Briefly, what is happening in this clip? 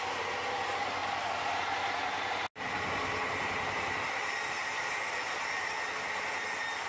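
Large band sawmill running and sawing a log.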